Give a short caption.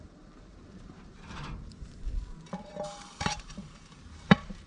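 A roast leg of lamb being lifted off a metal grill grate into a frying pan.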